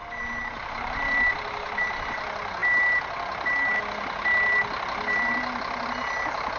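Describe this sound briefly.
Snow-plowing tractor working.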